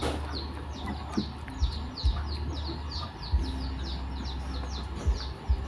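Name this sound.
birds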